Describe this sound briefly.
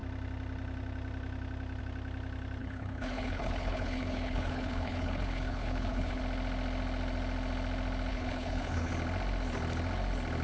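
Takeuchi TB235-2 mini excavator's engine running steadily as the arm and hydraulic thumb work a tree stump.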